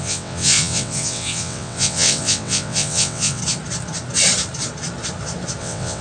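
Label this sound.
paintbrush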